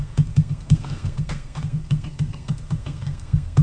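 Stylus tapping and scratching on a tablet screen while handwriting, heard as a quick, irregular run of light clicks.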